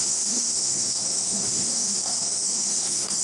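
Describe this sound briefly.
Steady high-pitched chorus of insects droning throughout.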